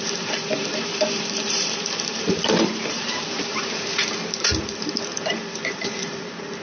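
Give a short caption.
Diced aubergine frying in hot oil in a nonstick pan.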